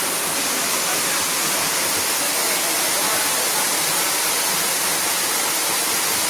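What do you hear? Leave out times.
Waterfall pouring into a plunge pool: a loud, steady rush of falling water.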